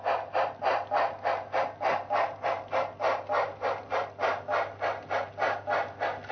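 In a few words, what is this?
model train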